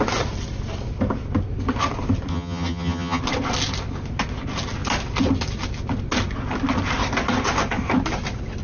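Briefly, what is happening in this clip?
Panini XR football card box being opened and its foil-wrapped packs handled: tearing and crinkling of wrappers, with scattered taps and clicks of cardboard and cards.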